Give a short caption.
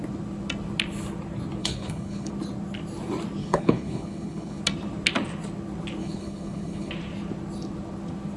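Snooker balls clicking.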